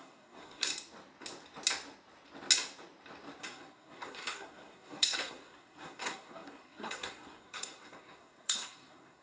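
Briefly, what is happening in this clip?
Beko WTK104121W washing machine's drum turning the wet load during its anti-allergy wash cycle.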